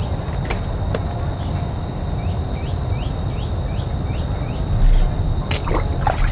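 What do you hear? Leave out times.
Insects trilling: one steady high-pitched drone throughout.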